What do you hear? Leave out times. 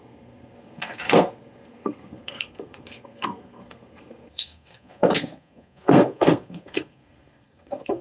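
Brass and copper plumbing fittings and metal hand tools clinking and knocking as they are handled, fitted together and set down on a workbench. The clinks come irregularly.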